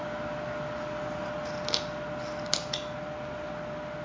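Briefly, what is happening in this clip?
Carving knife slicing shavings off a block of wood in a series of short, crisp cuts and scrapes, spaced unevenly, over a steady background hum.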